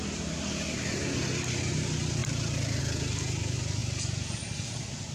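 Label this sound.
vehicle engine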